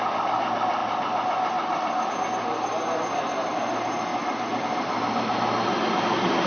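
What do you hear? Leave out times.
Seibu 20000 series electric train pulling out of a station.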